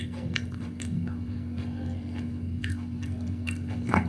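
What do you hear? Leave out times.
A metal spoon clinks and scrapes on a stainless steel plate as soft food is scooped up.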